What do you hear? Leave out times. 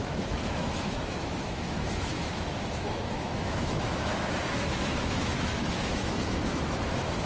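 Freight train of tank cars rolling past at close range: steady noise of steel wheels running on the rails.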